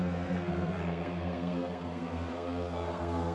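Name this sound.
speedway motorcycle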